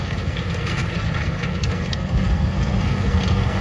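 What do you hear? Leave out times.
John Deere tractor's six-cylinder diesel engine running steadily under load.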